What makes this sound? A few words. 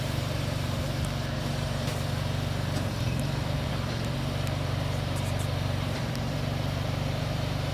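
engine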